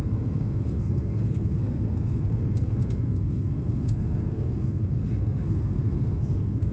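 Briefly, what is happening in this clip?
Airbus A330-300 cabin noise in flight: the steady deep rumble of the engines and airflow heard from a passenger seat, even and unchanging.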